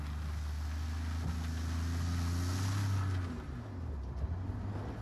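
Ford F-150 pickup engine revving hard while its tyres spin and slide through snow. The revs climb to a peak about three seconds in, with a hiss of spinning tyres throwing snow, then drop away and build again near the end.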